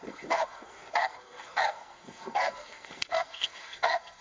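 Dog barking in a steady rhythm, about three barks every two seconds, each a short, loud bark: the repeated barking of a dog worked up against a protection-work helper.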